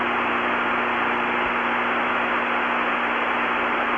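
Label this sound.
radio static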